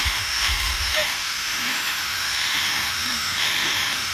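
Electric beard trimmer buzzing steadily as it cuts through beard stubble on the cheek.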